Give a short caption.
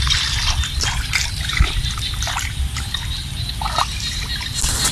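Shallow floodwater sloshing and dripping as a person wades and reaches into it, with scattered sharp knocks and clicks.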